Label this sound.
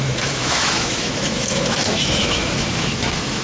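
room tone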